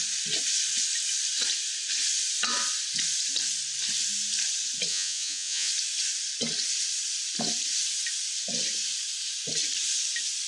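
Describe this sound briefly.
Small whole crabs sizzling loudly in hot oil in a metal wok while a spatula stirs them.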